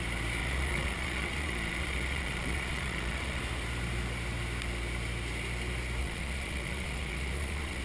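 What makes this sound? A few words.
tractor engine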